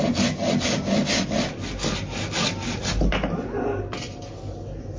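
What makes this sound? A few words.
handsaw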